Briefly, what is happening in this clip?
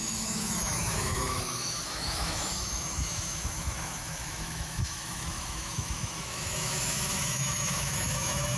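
Small quadcopter drone's propellers whining in flight.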